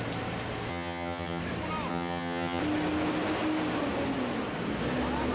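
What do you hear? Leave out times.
An engine running steadily, its pitch slowly rising and falling.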